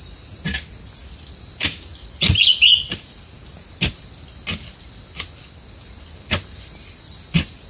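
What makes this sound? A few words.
knocking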